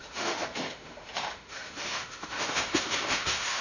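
Fabric rustling and crinkling as a rolled inflatable sleeping pad is worked out of a tight stuff sack, in irregular handfuls that grow denser and louder over the last second and a half, then stop.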